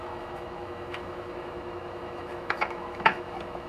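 Light clicks and knocks from hands handling a PVC fitting clamped between wood blocks in a bench vise: a few scattered taps, the sharpest about three seconds in, over a steady low hum.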